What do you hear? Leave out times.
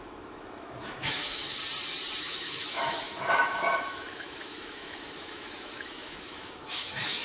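Green engine coolant pouring from a plastic jug into a car's coolant expansion tank.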